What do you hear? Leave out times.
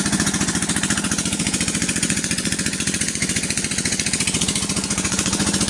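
Irrigation tubewell pump engine running steadily with a rapid, even thudding, over water gushing from the outlet pipe into a concrete basin and channel.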